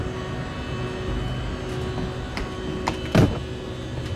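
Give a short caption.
Steady electrical hum inside the cabin of a parked Lockheed L-188 Electra with its engines off.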